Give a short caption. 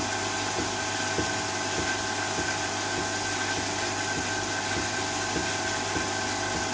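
Front-loading washing machine running with a load of Birkenstock sandals in the drum: a steady motor hum with a few steady tones.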